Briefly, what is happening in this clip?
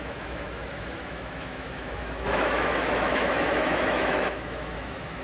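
Lianda LD 60H rotary drilling rig's engine and hydraulics running steadily as it works.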